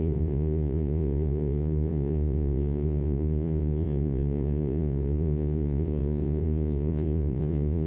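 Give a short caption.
Steady low drone inside an Airbus A320's cabin in flight, from its CFM56 turbofan engines and the air rushing past the fuselage.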